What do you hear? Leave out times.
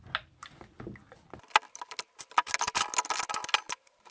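A cast-iron meat grinder body is set down into a plastic tub of acid cleaner.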